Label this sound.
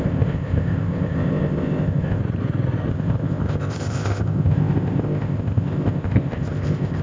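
motorcycle engine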